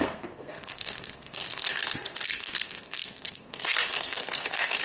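Foil wrapper of a Tales of Aria trading-card booster pack crinkling and crackling as it is torn open by hand, in an irregular run of crackles that is loudest about three and a half seconds in.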